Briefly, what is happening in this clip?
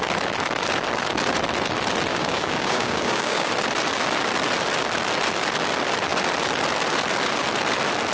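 Steady rush of wind over the camera microphone on a motorcycle moving at road speed, the engine lost in the noise.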